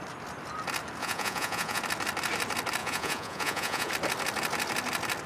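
Camera shutters firing in rapid bursts, about ten clicks a second, starting about a second in with a short break near the middle, over a steady background traffic hum.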